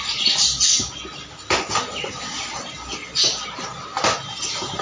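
A small cardboard box of flowerpot fireworks being handled and turned over, with light scraping and rustling and two sharp taps or clicks, one about one and a half seconds in and one past the middle.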